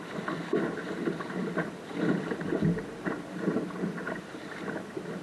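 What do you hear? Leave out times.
Water rushing along and slapping against the hull of a small sailing dinghy under way through choppy water, with frequent irregular splashes.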